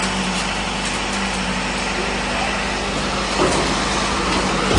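Steady drone of motor vehicles running nearby, with a constant low engine hum, and a brief low thump near the end.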